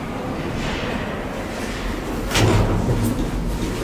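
Elevator doors sliding, with a sudden loud start a little past halfway, then a couple of sharp clicks.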